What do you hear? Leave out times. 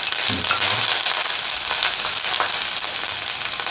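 Hot oil sizzling and crackling in a frying pan as dried Kashmiri chillies fry.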